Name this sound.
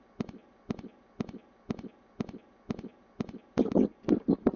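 handclaps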